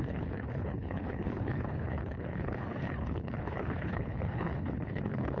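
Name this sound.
wind noise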